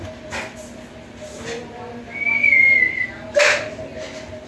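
A dog gives one high, slightly falling whine lasting about a second, then a single sharp knock about three and a half seconds in, over a steady low hum.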